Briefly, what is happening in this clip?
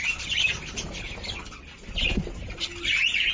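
A flock of budgerigars chirping and warbling, a busy mass of short high overlapping chirps.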